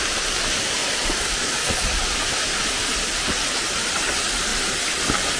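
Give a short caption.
Steady hiss of falling water from the Butakovsky waterfall, a thin mountain cascade streaming down a rock face.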